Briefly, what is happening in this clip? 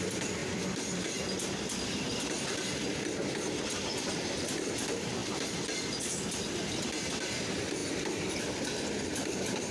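ER9M electric multiple unit pulling out and running past close by, its wheels clattering over the rail joints.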